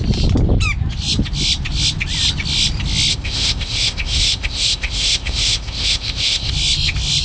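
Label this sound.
grackle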